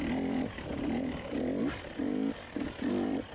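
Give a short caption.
GasGas EC 300 TPI two-stroke enduro motorcycle being ridden, its engine revving up and down with the throttle.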